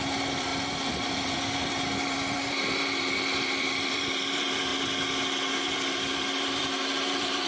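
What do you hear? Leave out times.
Wood lathe running with a turning chisel cutting into a spinning wooden spindle: a steady motor hum under the hiss and scrape of the cut.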